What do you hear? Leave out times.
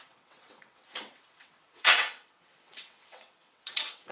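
A boxed stud-welder dent puller being unpacked by hand.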